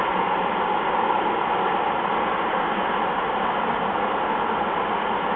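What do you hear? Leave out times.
Steady hiss-like background noise, growing slightly louder over the stretch, with no distinct calls, knocks or other events.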